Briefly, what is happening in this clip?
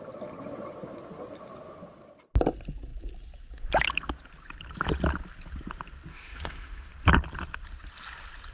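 Sea water sloshing and splashing around a diver floating at the surface, with a steady low rumble of wind on the microphone and a few sharper splashes.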